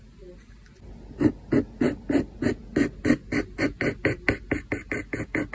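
Pencil scratching across the bare wooden lid of a box in quick strokes, about four a second, starting about one and a half seconds in, while lines are sketched.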